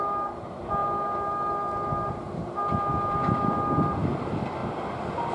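Three long, even toots of a train-approach warning signal, each about a second and a half with short gaps, as a JR West 289 series limited express approaches the station, over a steady low rumble.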